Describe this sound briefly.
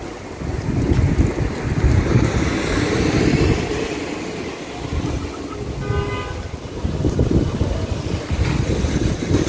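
Outdoor street ambience dominated by wind rumbling on a phone's microphone, rising and falling unevenly.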